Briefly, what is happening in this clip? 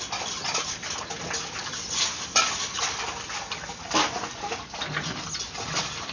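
A dog eating mushy food from a steel bowl: irregular wet lapping and chewing, with scattered clicks and knocks.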